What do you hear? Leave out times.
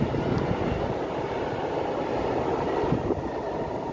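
Freight train of tank wagons rolling past: a steady rumble of wheels on rail, with a couple of sharp knocks.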